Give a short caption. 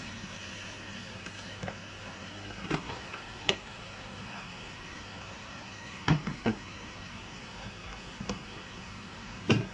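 Stainless steel blender bowl and parts being handled and fitted together: scattered knocks and clatters of metal and plastic parts set down and pushed into place.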